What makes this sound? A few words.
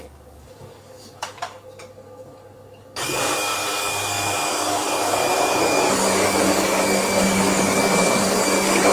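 immersion blender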